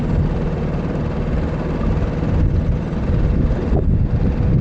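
A canoe's motor running steadily, pushing the boat along, with wind buffeting the microphone.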